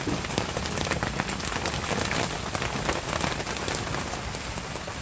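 Heavy rain pelting a sailboat's deck and the clear window right in front of the microphone: a dense, steady hiss made of countless individual drop hits.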